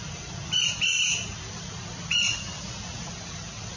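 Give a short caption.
Flameback woodpeckers giving about six short, sharp calls, spaced irregularly, over a steady low background rumble.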